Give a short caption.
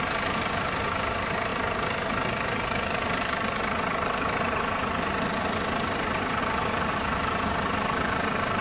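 Airbus H145 (BK117 D-2) helicopter hovering, its rotors and twin turboshaft engines running steadily at constant power, with a steady whine over the rotor noise.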